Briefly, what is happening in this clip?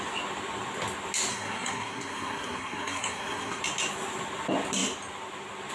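Chopsticks and a porcelain bowl clinking while noodles are eaten: a few light clicks.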